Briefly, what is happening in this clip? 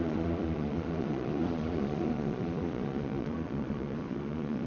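Kintetsu limited express electric train heard from inside the car as it pulls away from a station: a motor whine that starts low and climbs steadily in pitch as the train gathers speed, over the constant rumble of the running gear.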